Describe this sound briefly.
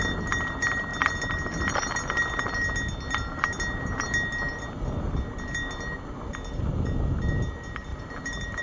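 Wind rushing over a helmet-mounted camera microphone and tyres rolling on a dusty dirt trail during a fast mountain-bike descent, with scattered rattling clicks from the bike.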